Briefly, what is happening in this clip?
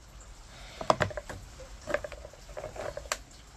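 Irregular soft taps and clicks of hands working a skinned grey squirrel carcass on a plastic cutting board as the skin is pulled off, with a knife laid down on the board.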